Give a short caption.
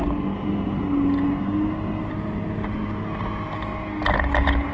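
Hydraulic pump of a 1:8 scale RC model Caterpillar 390D excavator whining steadily, its pitch dipping now and then as the arm works.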